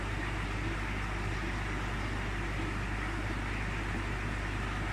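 Steady low hum under an even hiss from a marine aquarium system's pumps and circulating water, unchanging throughout.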